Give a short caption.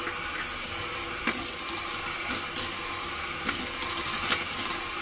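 Electric hand mixer running steadily, its beaters whirring through thick butter batter with cornstarch, with a thin high motor whine and a few short knocks of the beaters against the stainless steel bowl.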